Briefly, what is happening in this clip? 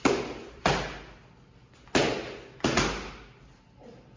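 Boxing gloves striking focus mitts: five sharp punches, mostly in quick pairs, each with a short echo after it.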